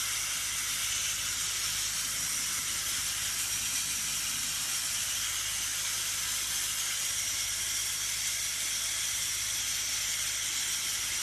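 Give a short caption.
Sandblasting nozzle blasting abrasive against a car door's sheet metal, stripping the paint to bare metal: a loud, steady hiss that does not let up, over a low, steady engine hum.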